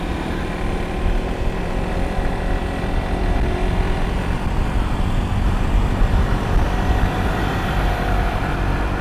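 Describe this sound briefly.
Suzuki GSX-R150's single-cylinder engine running as the motorcycle is ridden along a road, its pitch slowly rising and falling with the throttle over a dense low rumble of riding noise.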